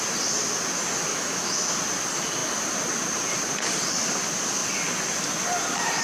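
Steady high-pitched insect drone over faint forest ambience, with one sharp click about three and a half seconds in and a faint call near the end.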